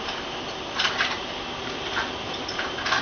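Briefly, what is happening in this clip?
Scattered soft taps and scrapes as a ragdoll cat shifts its paws and body in a small wooden box.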